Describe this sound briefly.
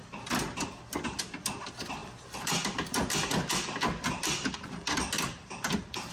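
Irregular clicks, taps and rattles of metal bolts and the window regulator assembly being handled inside a car's door shell, as the fasteners are started by hand.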